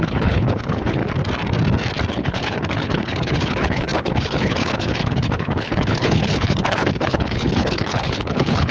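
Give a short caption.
Wind buffeting the microphone over the steady running noise of a moving car, tyres and engine blended into one rush.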